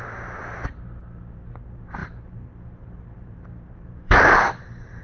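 Compressed air hissing from a handheld blow gun held to the de-duster push-in fitting of a CNC ATC spindle for about a second, then a faint short puff, and a much louder, sharp blast of air about four seconds in.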